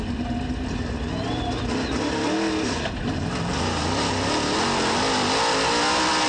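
Dirt-track race car engine running hard, heard from inside the car, its pitch rising and falling repeatedly.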